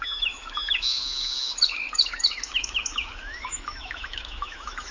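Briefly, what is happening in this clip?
Birdsong.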